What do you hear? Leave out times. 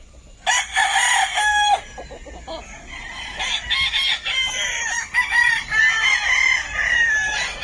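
Several gamecock roosters crowing again and again, their calls overlapping in repeated loud spells.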